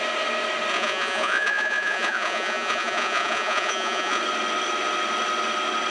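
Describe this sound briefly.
Converted CNC bench lathe running a turning program.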